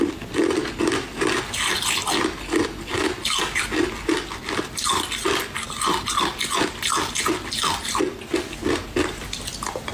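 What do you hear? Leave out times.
Hard clear ice being crunched and chewed between the teeth.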